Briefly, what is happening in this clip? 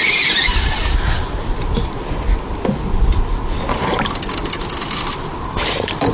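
A small fish being played on a feeder rod and landed in a landing net: water splashing, with clicks and knocks from the tackle.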